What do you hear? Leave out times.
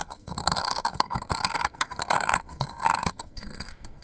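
Brass pestle pounding and grinding coriander and cumin seeds in a small brass mortar: rapid metallic clinks over the crunch of cracking seeds.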